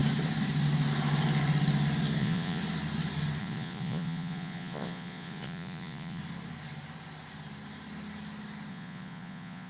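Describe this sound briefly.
A passing car.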